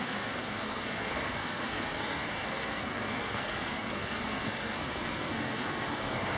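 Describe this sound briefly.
Underground cave stream cascading over rocks.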